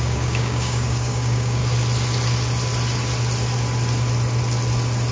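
Water spraying hard from a garden hose onto a pig and the concrete floor of its pen, a steady rushing hiss with a low hum underneath; it cuts off suddenly at the very end.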